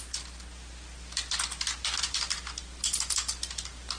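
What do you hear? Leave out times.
Typing on a computer keyboard: faint, quick key clicks in about five short runs with brief pauses between them.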